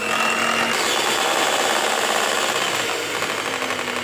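Electric hand mixer running steadily, its wire beaters whisking eggs in a plastic bowl with a fast rattle over a steady motor hum. The eggs are being beaten until fluffy.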